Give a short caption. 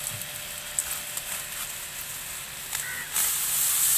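Long lemongrass leaves rustling and swishing as stalks are grabbed and pulled from the clump, with small snaps.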